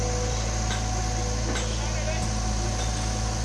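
Excavator's diesel engine running steadily with a low, even hum.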